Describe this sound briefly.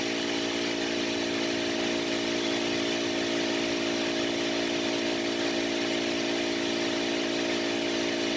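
Steady machine hum with a constant hiss, unchanging throughout.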